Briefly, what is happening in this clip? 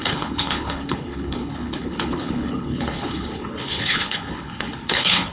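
Plastic drafting triangle and ruler being moved and set down on paper: scattered light clicks and taps, a brief sliding rustle.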